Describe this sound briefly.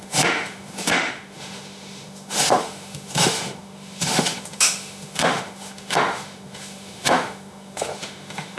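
Chef's knife chopping an onion on a plastic chopping board.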